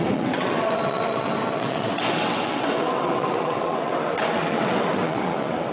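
Badminton rackets striking a shuttlecock during a doubles rally: several sharp hits about a second apart, each echoing in the large hall, over a steady murmur of voices.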